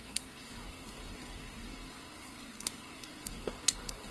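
A few faint clicks and light handling of a plastic action figure as its elbow joint is bent inward, the sharpest click near the end.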